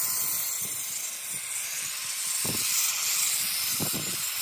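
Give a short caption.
Angle grinder running with its disc on a steel chain link: a steady grinding hiss over the motor's whine.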